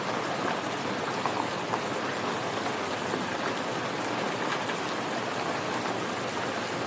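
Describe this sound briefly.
Steady rain: an even hiss with the odd louder single drop.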